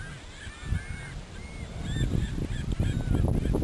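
Geese honking in a quick series of short calls, with a low rumbling noise growing louder in the second half.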